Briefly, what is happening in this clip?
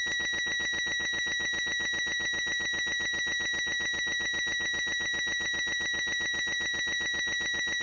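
A person's high-pitched squeal, stretched into one unbroken, unchanging tone with no breath or break, like a looped recording.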